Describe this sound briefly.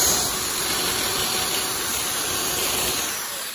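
Handheld rotary tool spinning a small wire cup brush against the brass body of a coffee grinder, a steady scratchy hiss.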